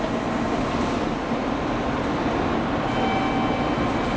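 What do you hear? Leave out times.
JR Kyushu electric multiple-unit train, an 811 series, rolling slowly over curved points, its wheels squealing in repeated high, drawn-out tones over a steady rumble.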